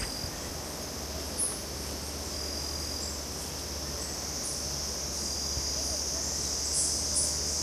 Costa Rica 6 Jungle Birds Insects
summer, hike, birds, central-america, insects, jungle